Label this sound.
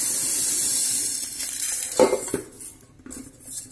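pouring lentils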